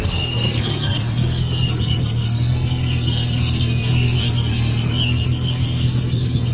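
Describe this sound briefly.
A boat motor runs with a steady low hum under a dense chorus of many birds chirping.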